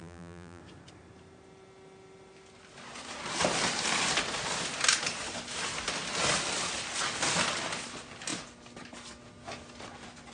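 Clear plastic wrap crinkling and rustling as it is pulled off a boxed dishwasher, starting about three seconds in and loudest for the next five seconds, then dying down to scattered softer rustles.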